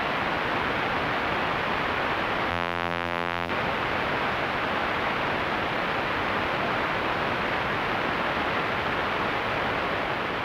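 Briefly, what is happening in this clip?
Steady hiss from a BOG Blood Moon trail camera's microphone.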